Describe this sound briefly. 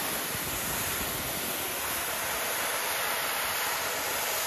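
Pressure washer's telescoping wand blasting a steady high-pressure jet of water against metal louvers and concrete on a building's exterior, a continuous hiss of spray.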